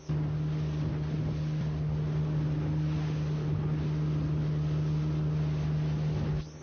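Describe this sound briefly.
Outboard motor of a small fiberglass boat running under way with a steady low drone.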